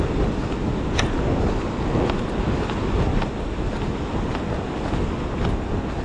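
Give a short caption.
Wind buffeting the microphone with a steady, heavy low rumble.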